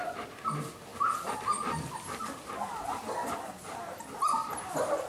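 Three-week-old puppies whimpering in short, high squeaks that rise and fall, scattered through, with a louder squeak near the end.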